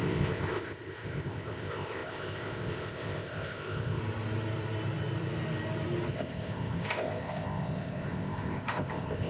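Komatsu PC150 hydraulic excavator's diesel engine running steadily under load as the machine swings and digs, with two brief clanks about six and a half and eight and a half seconds in as the bucket works the rocky bank.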